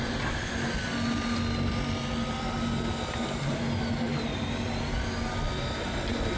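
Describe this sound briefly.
Steady low drone of the boat's engine, with the thin whine of a Daiwa electric fishing reel's motor winding in line. The whine wavers slowly up and down in pitch as the fish pulls against it.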